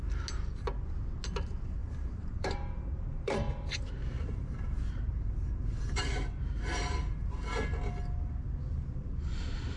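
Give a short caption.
Front brake drum of a 1963 VW Beetle being turned by hand, scraping in repeated short strokes as the new brake shoes rub inside it, with a few sharp clicks and knocks. The shoes are being adjusted and are set too tight, so they drag.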